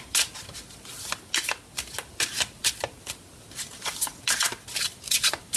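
A deck of Sibilla oracle cards being shuffled by hand: irregular quick card slaps and flicks as bunches of cards are passed from hand to hand.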